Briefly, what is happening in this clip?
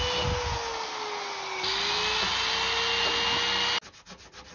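Power-driven rotary wire brush scrubbing deposits off the sealing surface of a lawn mower cylinder head.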